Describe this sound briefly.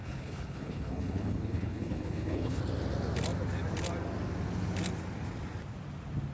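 Highway traffic passing steadily.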